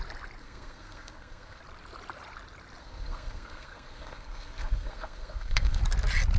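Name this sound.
wind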